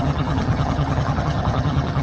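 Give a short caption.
Vehicle engine idling steadily and faintly.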